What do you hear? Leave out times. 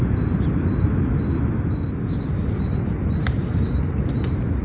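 Wind rumbling on the microphone.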